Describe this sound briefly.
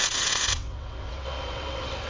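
MIG welder laying short tack welds on steel engine-mount brackets.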